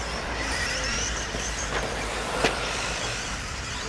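Electric 1/10-scale RC off-road cars racing, their motors giving high whines that rise and fall with the throttle. There is a sharp knock about two and a half seconds in.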